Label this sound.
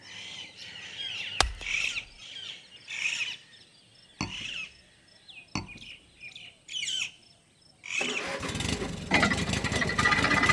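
toy motor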